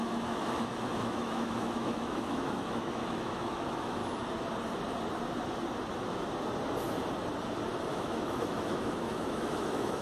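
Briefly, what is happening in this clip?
Electric commuter trains running through a station, with a steady rumble of wheels and running gear throughout. A red-and-silver multiple unit's steady electric hum fades as it pulls away. Later an orange CPTM train moves off with a rising electric whine as it picks up speed.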